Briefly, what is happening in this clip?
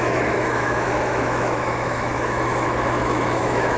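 Hand-held hair dryer running steadily while blow-drying hair: a loud, even rush of air over a constant low hum from its motor.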